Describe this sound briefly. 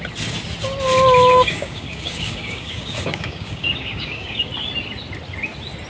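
A domestic hen clucking a few short times, with faint chirping of small birds and a few sharp light clicks.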